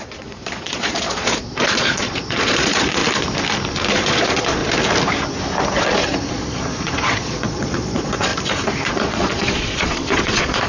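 Plastic packaging of a new cardboard cat scratcher crinkling and rustling as it is handled, faintly, in irregular crackles that are loudest about two and a half seconds in and again about five and a half seconds in.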